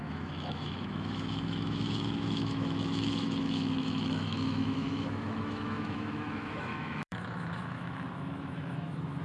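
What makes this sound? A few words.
race car engine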